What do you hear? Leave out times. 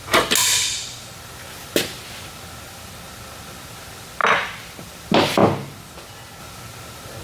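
Metal parts of a Rotax 912 ULS propeller gearbox clanking and knocking as they are pulled off the housing and set down on a wooden workbench.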